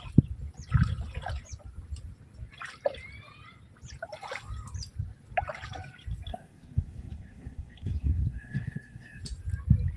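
Scattered water drips and small splashes, irregular short plinks.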